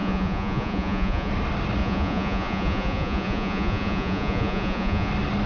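Isuzu NPS 4x4 truck driving along a sandy forest track: a steady drone of engine and road noise, heard from a camera mounted on the outside of the truck.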